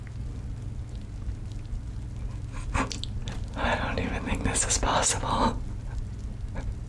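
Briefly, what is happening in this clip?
Soft, close-miked whispering in short broken phrases, mixed with wet sounds of hands moving in bath foam and water.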